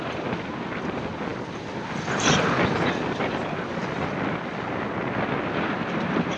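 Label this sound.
wind and waves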